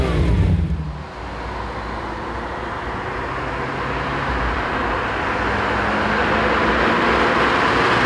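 Ferrari 328 GTS's 3.2-litre V8 running as the car approaches at a steady speed, with engine and tyre noise growing gradually louder as it nears.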